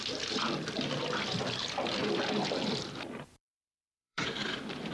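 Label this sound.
water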